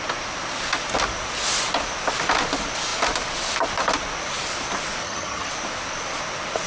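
A quick irregular series of sharp light knocks and clicks lasting about three seconds, over a faint steady high-pitched tone.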